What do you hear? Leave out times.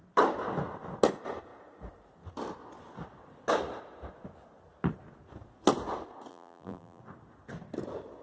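Tennis rally: a ball struck back and forth with rackets, with bounces between the hits, each impact ringing in a large indoor hall.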